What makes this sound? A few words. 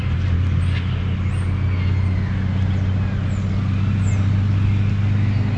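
engine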